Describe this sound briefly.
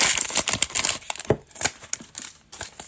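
Foil wrappers of Panini Prizm football card packs crinkling and tearing as they are opened by hand.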